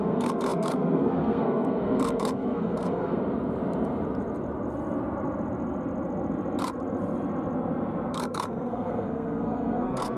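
Airbus A330-200 airliner's jet engines running steadily on final approach, passing low overhead. Over it, a camera shutter fires in quick bursts of two or three clicks, about five times.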